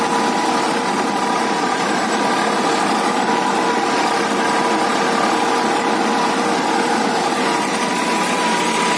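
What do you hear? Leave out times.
Swaraj 855 tractor's turbocharged three-cylinder diesel engine running steadily under load while pulling a harrow, with a steady high tone over the engine noise.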